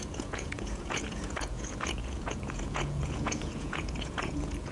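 A person chewing a crusty slice of pide with the mouth closed: a steady run of small crunches and mouth clicks, about two a second.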